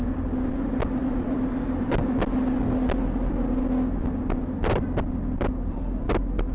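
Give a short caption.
Handling noise from a hand-held camera being carried at a walk: a loud, steady low rumble with a hum, broken by irregular sharp clicks.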